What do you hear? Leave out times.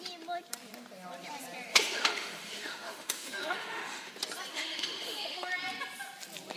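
Several young children's voices chattering and calling out at play, broken by a few sharp clacks.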